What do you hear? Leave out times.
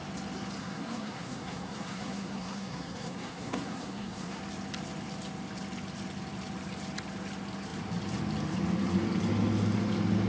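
Water pouring and trickling onto a small wooden water wheel, a steady even hiss.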